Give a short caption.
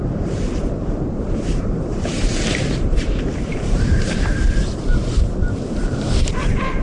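Wind buffeting the microphone.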